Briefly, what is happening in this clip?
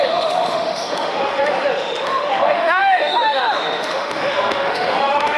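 Indoor basketball game sounds echoing in a large hall: a basketball bouncing on a hardwood court, players' sneakers squeaking, and players and spectators calling out.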